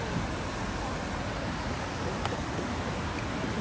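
Steady wind blowing over the phone microphone, an even rushing hiss with a rumbling low end, and a single faint click about two and a half seconds in.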